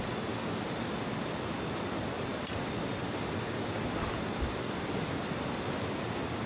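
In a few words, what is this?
background noise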